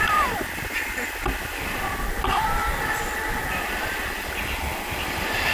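Wind rushing over a handheld action camera's microphone in paraglider flight: a steady low buffeting, with three sharp knocks in the first three seconds.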